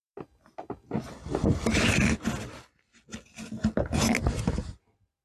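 Rustling and scraping handling noise in two stretches, with a few clicks just before.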